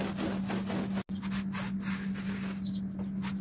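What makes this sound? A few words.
scrub brush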